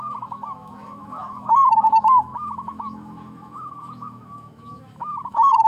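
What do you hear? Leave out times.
Zebra dove (perkutut) singing.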